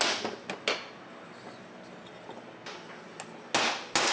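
Hammer taps driving a crankshaft seal into a Husqvarna 254 chainsaw crankcase half: a quick group of three strikes in the first second, then two more near the end.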